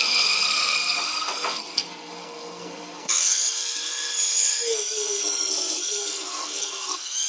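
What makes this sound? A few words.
angle grinder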